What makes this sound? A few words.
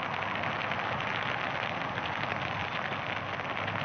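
rain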